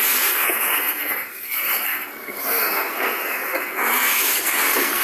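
Covered hopper freight cars rolling past close by: loud, rough noise of steel wheels on rail that rises and falls as the cars go by.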